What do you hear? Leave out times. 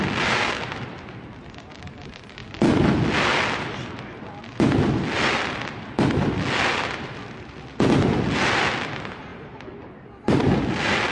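Aerial firework shells bursting overhead.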